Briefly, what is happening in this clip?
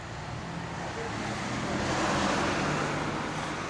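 A car passes on the street.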